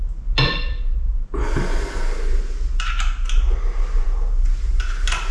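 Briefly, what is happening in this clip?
Hand tools on engine metal.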